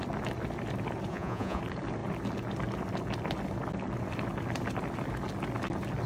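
Broth boiling in a shabu-shabu hot pot: a steady bubbling hiss full of small pops.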